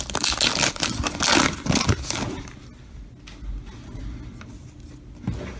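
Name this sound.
card pack wrapper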